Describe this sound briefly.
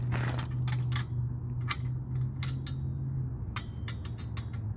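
Light metallic clicks, taps and scrapes, irregular and scattered, as screws on the lower part of a steel satellite-dish tripod are tightened.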